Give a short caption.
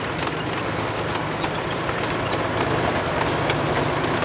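Tank running steadily with a low engine hum.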